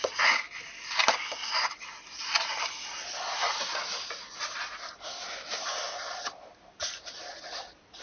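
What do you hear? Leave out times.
Paper pages of a coloring book being turned and smoothed flat by hand: soft rustling and brushing of paper.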